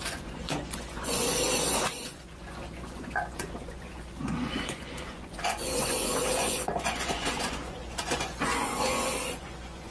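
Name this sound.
water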